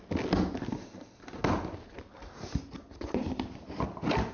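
A cardboard box being opened by hand: flaps and packaging rustling and scraping, with irregular sharp crackles and knocks.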